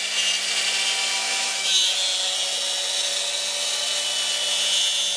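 CNC router spindle with a quarter-inch flat end mill machining a maple board, a steady high whine over the hiss of cutting, with the shop's central dust-collection vacuum running along with it.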